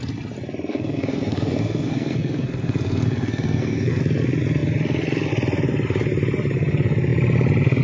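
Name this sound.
motorcycle engine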